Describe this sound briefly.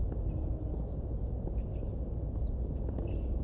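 Outdoor tennis-court ambience: a steady low rumble under scattered sharp pops of tennis balls being struck and bouncing, with brief high squeaks.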